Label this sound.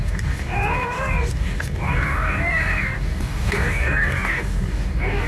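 puppy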